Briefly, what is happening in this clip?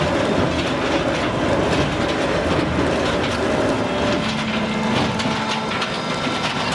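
Movable log debarking machine running: logs turn against its spiked rollers as the bark is torn off, making a continuous dense crackling and scraping of wood.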